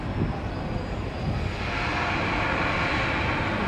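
Blackpool Standard double-deck heritage tram running along the street track, a steady mix of rumble and rail noise that grows louder about two seconds in as it draws near.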